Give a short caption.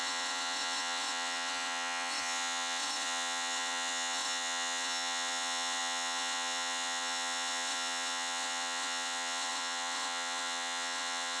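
Heat gun blowing hot air, its fan motor running with a steady whine.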